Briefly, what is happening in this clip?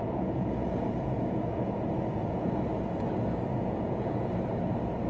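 Alstom Metropolis C830 metro train running through a tunnel, heard from inside: a steady loud rumble and rail noise.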